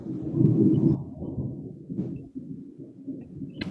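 A low, muffled rumble through a video-call microphone, loudest in the first second and then fading, with a sharp click near the end.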